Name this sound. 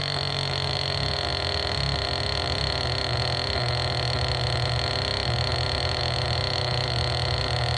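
nitro RC engine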